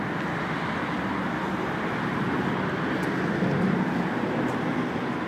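Steady rushing street and traffic noise with no distinct events.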